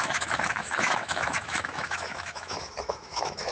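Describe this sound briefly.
Many people's feet patting on a paved path as a group jogs in place, a faint, rapid, uneven patter of footsteps.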